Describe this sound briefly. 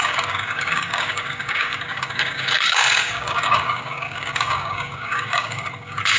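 Small balls rattling and rolling around plastic marble-run spiral funnels and clattering into a toy dump truck's plastic bed.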